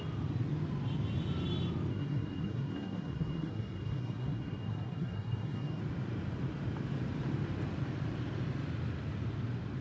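Steady rumble of motorbike and car street traffic. A vehicle horn honks briefly at the very start, the loudest sound, and a fainter horn follows about a second in.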